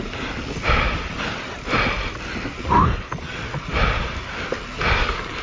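Mountain bike rolling over a wooden plank boardwalk, tyres rumbling and knocking on the boards with the bike rattling. Over it comes rhythmic heavy breathing from the rider, about one breath a second.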